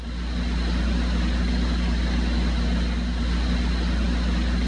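A steady, low engine drone at an even speed, fading in at the start.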